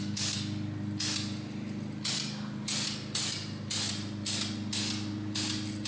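Aerosol spray paint can hissing in short repeated bursts, about two a second, as a part is given a coat of black paint. A steady low hum runs underneath.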